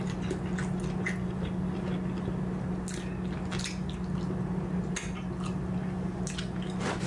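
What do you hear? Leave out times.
Close-up chewing and wet mouth sounds from eating a cheeseburger, with many small clicks and smacks, over a steady low hum.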